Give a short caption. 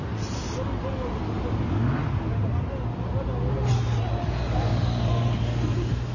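Roadside traffic noise, with vehicles passing and a vehicle horn sounding.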